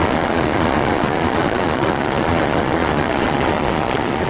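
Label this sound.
rushing water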